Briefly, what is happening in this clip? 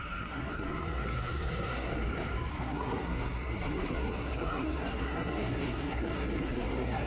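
R179 subway train pulling out of the station. A whine rises in pitch as it gathers speed, over the rumble and clatter of its wheels on the rails.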